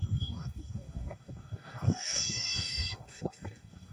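Background voices talking, and about two seconds in a high, wavering call that lasts about a second.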